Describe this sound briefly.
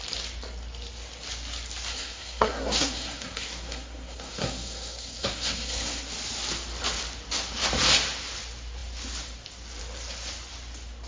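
Plastic wrapping crinkling and tearing as scissors are worked at the shrink-wrap on a boxed merchandise set, with cardboard boxes sliding and knocking against each other in a carton packed with plastic air pillows. Irregular rustling throughout, broken by a few sharper knocks.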